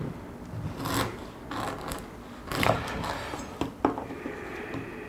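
Large kitchen knife sawing through a crusty bread roll on a wooden cutting board: a few separate rasping strokes through the crust, and two sharp taps about three and a half seconds in.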